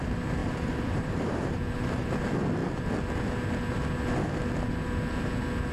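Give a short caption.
Electric motor and propeller of a Quanum Observer FPV plane running at a steady part throttle in flight, a whine over rushing wind noise.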